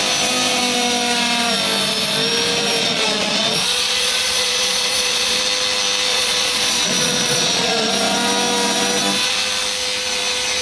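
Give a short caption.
Dremel rotary tool with a cutoff wheel, whining at high speed as it cuts through the acrylic canopy of an RV-8 kit aircraft. Its pitch dips and recovers several times as the wheel bites into the plastic.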